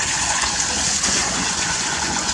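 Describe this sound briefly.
Water from a garden hose pouring into a partly filled inflatable pool: a steady splashing gush of water onto water.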